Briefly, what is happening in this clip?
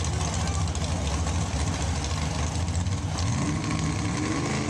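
Drag car's engine running loud: a rumbling idle.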